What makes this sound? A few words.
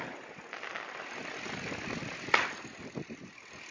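firecracker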